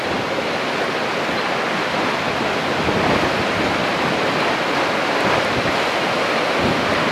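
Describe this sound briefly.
Strong, unceasing wind rushing across the microphone, with the wash of waves on a choppy sea, swelling and easing in gusts.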